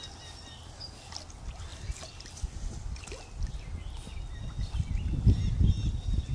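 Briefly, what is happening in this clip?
Water sloshing and trickling around a swimming Jack Russell terrier as it paddles.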